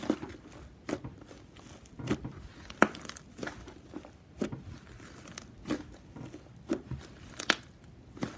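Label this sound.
slime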